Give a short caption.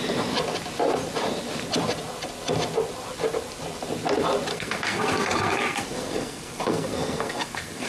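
Yellow plastic iVac blast gate being handled and fitted into flexible corrugated dust-collection hose: irregular clicks, knocks and rustles.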